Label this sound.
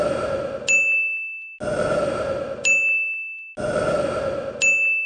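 burp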